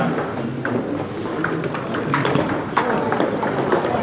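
Table tennis hall sound: scattered, irregular sharp clicks of ping-pong balls striking bats and tables, over a murmur of background voices.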